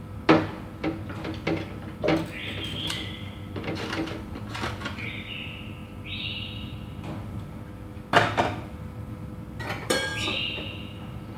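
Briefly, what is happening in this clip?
Milk being poured in several short pours, from a carton into a metal condensed-milk can and from the can into a glass mixing bowl, with a few sharp knocks and clinks as the can is handled and set down on the counter.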